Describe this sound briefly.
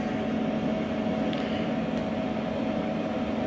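Steady hum and fan noise from ham radio station equipment, with a faint steady tone held throughout and a couple of faint ticks.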